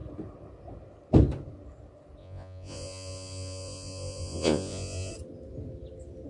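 Live freshwater fish flopping in plastic crates: a loud thump about a second in and another about three seconds later. A steady mechanical whir runs for a couple of seconds from about two and a half seconds in.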